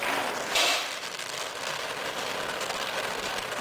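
Oxy-fuel gas torch flame hissing steadily as it heats a dented steel two-stroke expansion chamber, with two louder rushes in the first second.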